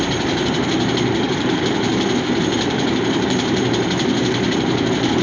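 Electric fan running with a steady, even noise, close to the phone's microphone.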